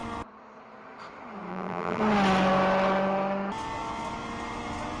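Subaru Impreza WRX STI rally car's engine running hard at racing speed. Shortly after the start the sound cuts to a car approaching and passing, swelling to its loudest about two seconds in and dropping in pitch as it goes by. Then it cuts back to the steady engine note heard on board.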